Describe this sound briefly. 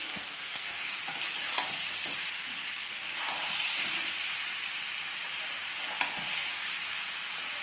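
Boiled, mashed jackfruit sizzling as it is added to hot mustard oil and fried onions in a metal kadhai, stirred with a metal spatula that scrapes and clacks against the pan.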